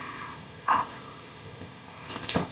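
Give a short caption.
Hammer blows on metal with ringing clinks.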